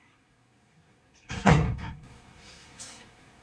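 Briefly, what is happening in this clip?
Three quick knocks on a wooden door.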